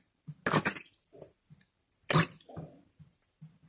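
Spoonfuls of vegetable oil tipped from a metal tablespoon into a bowl of brine, each landing with a short wet splash: three of them about a second and a half apart, the last the loudest.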